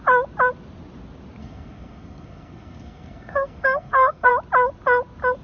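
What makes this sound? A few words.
turkey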